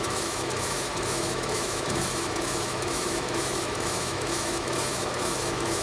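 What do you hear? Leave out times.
BCX fiber laser marking machine engraving a photo onto stainless steel.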